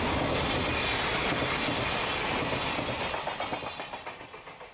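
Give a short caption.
Train running on rails.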